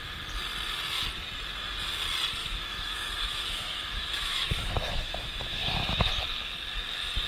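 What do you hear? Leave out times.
Handheld electric cattle clippers running steadily with a high motor whine whose pitch wavers slightly as they cut the hair of a cow's tail.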